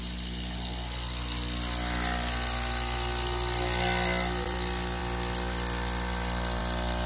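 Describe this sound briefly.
The DeLonghi EC155's newly fitted vibratory pump buzzing steadily as it pushes water through for a shot of espresso.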